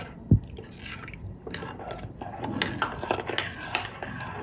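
A spoon stirring a wet spice paste of ground spices, lemon juice and water in a small bowl, with scattered taps and clinks of the spoon against the bowl. There is a sharp knock about half a second in and a run of taps about three seconds in.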